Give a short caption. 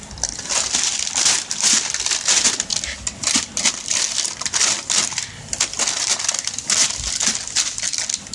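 Thin plastic shopping bag crinkling and rustling in irregular bursts as a cat paws at it, treads on it and pushes its head inside.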